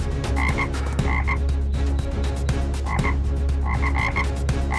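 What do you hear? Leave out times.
Frogs croaking over and over, short calls coming in little clusters of two or three, over a steady low hum.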